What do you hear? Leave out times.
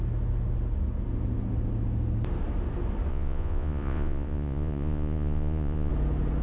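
Ford 302 V8 in a 1965 Mustang fastback running through Shelby GT350-style side-exit exhausts, heard from inside the cabin.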